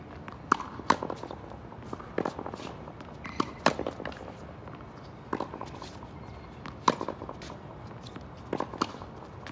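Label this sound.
tennis ball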